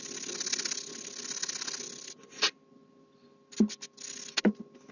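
Small styrene model part being sanded on a sanding stick: a steady rubbing hiss that stops a little over two seconds in. Then a sharp click and two light knocks as the pieces are handled and set down.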